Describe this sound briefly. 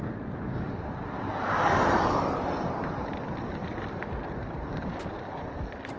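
Wind rushing over a moving microphone, a steady buffeting noise.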